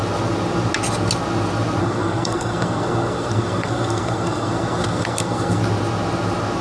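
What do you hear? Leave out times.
Steady machine hum in a small room, with a few faint light clicks.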